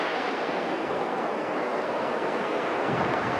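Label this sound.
rushing noise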